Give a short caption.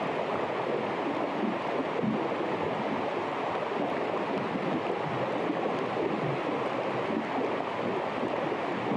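Underwater hydrophone recording of melting glacier ice in an Arctic fjord: a dense, steady crackling and fizzing as ice melts.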